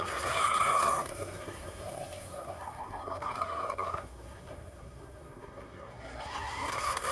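Electric motor of a 34-inch RC outrigger boat on 6S whining at speed, its pitch rising and falling with the throttle, with the hiss of spray off the hull. It is loudest about a second in and again near the end.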